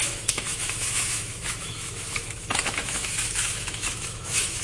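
Desiccated coconut being poured by hand into melted condensed milk in a pan: a soft rustling with scattered small crackles and ticks.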